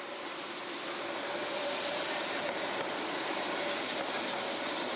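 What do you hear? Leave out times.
Keihan 700 series two-car electric train running along street track. Its wheel and running noise swells to a steady rush as it passes close, with occasional clicks from the rails.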